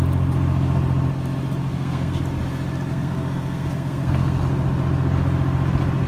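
Fishing boat's engine running steadily with a low hum. It drops a little in level for about three seconds in the middle, then comes back up.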